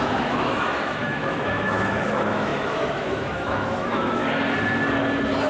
vir2Ual3 - Vir2Ual Aporee in background